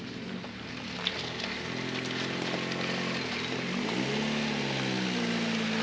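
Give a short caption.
Fiat Panda 4x4 engine working off-road, its revs rising and falling over and over as the driver feeds the throttle, with scattered sharp knocks and clatter from the car.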